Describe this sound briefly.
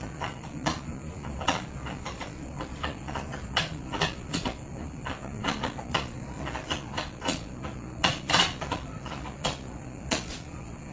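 Irregular clicks and light knocks of parts being handled and fitted onto a Kreg Mobile Project Center workbench, over a steady low hum.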